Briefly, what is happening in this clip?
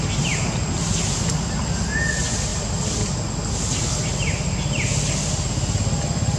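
Outdoor ambience: a steady low rumble under a steady high whine.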